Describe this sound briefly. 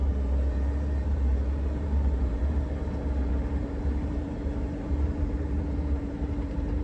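Excavator engine running steadily, with a constant low rumble and a steady hum.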